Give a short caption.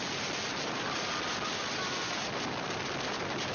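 Loud, steady rushing noise: wind buffeting the microphone over a constant engine-like drone.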